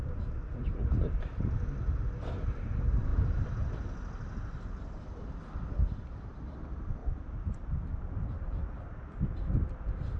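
Crimped pins being pushed into a Deutsch connector housing, seating with a few small clicks, over a steady low rumble of wind on the microphone.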